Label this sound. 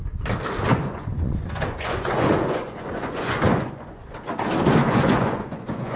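debris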